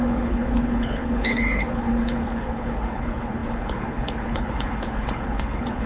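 Ninja Woodfire outdoor grill's control panel beeping as its buttons are pressed. A few short beeps come about one and a half seconds in, then a run of quick ticks, about three a second, as the cook time is stepped down. A steady low hum runs underneath.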